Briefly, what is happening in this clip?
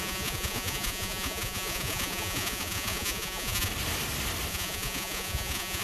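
Heavy rain on a moving vehicle, heard from inside the cab: a steady, loud hiss of rain and road spray over a low rumble of road and engine.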